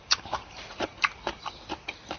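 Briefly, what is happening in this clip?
Chewing a mouthful of crunchy green papaya salad.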